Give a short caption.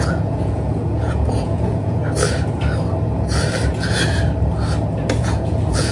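Steady low electrical hum with irregular short breathy puffs and rustles from a person breathing through nose and mouth and moving their hands against their clothes while signing.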